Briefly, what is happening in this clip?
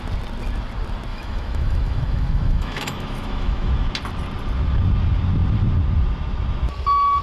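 Heavy trucks manoeuvring: a deep diesel rumble from a moving tractor-trailer.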